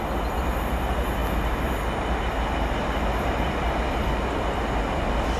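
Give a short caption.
Freight train running past on the line: a steady rumble of wheels and wagons on the rails, with a faint high squeal from the wheels.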